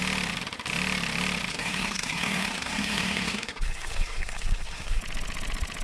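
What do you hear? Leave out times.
3D-printed compressed-air engine running through a copper-pipe exhaust, its exhaust note rising and falling in speed as the air supply is worked.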